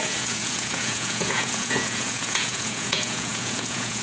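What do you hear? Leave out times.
Meat and vegetables sizzling steadily in a cast-iron skillet, stirred with a metal spoon that clicks and scrapes against the pan now and then.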